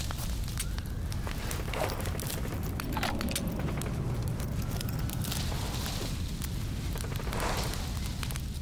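A large fire burning, with sharp crackles and pops over a steady low rumble. There is a louder rushing swell about three and a half seconds in.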